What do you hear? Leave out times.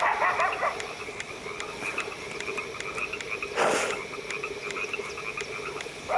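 A chorus of frogs calling steadily.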